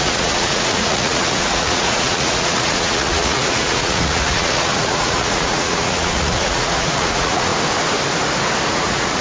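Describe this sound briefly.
Rushing water, a loud, steady, even wash of noise.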